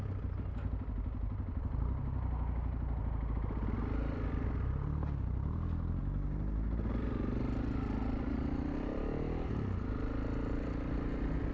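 Honda CRF300 Rally's single-cylinder engine running as the motorcycle is ridden, its pitch rising and falling with the throttle.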